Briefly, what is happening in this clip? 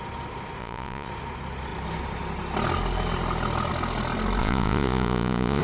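Semi-truck diesel engines pulling away from a stop, the pitch climbing and stepping up as they shift through the gears, with a steadier stretch of engine running in between.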